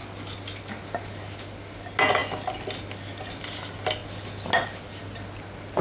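A wooden spoon knocking and scraping against a ceramic mixing bowl and a cake tin as buttery biscuit crumbs are tipped into the tin. There are a few faint knocks and scrapes, the loudest about two seconds in and another just before the end.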